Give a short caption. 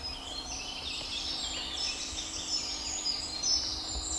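Several songbirds singing together in an evening chorus: quick repeated notes and trills from different birds, overlapping and following one another throughout.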